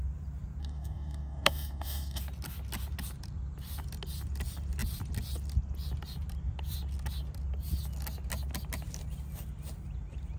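Hand trigger spray bottle squeezed in rapid repeated squirts, several a second, each a short hiss of spray. It starts about a second in and pauses near the end, over a steady low rumble.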